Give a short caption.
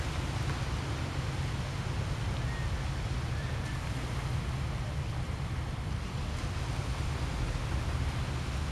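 Steady seaside ambience: a low wind rumble on the camera's microphone over an even hiss, with no distinct events.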